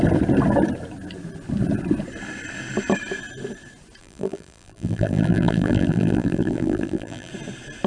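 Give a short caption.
Scuba diver breathing through a regulator underwater.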